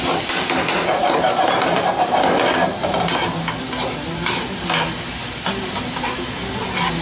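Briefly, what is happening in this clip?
Eggplant zaalouk (mashed eggplant with tomato, red pepper, garlic and onion) sizzling in a hot pan while it is stirred, with frequent short scrapes and taps of the utensil against the pan.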